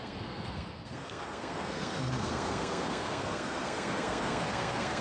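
Surf breaking on a sandy beach: a steady rushing wash of waves, with wind buffeting the microphone. It grows louder after about a second.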